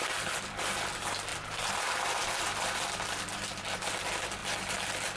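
Crinkling rustle of a plastic mailer bag being handled, a dense run of small crackles, strongest at the start and again about one and a half seconds in.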